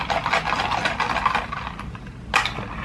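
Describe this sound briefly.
Close-miked chewing of crispy KFC fried-chicken coating.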